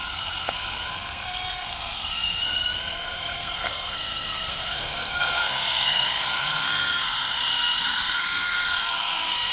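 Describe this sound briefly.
Small electric RC helicopter.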